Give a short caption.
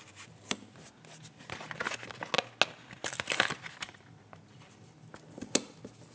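Paper sticker sheets being handled: stickers peeled off their backing and pressed down onto notebook paper, with paper rustling and crinkling in irregular bursts.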